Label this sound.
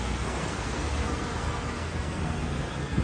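machine hum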